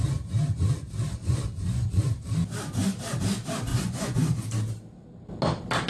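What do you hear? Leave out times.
Japanese-style pull saw cutting notches in softwood boards in quick, rasping strokes, in two spells.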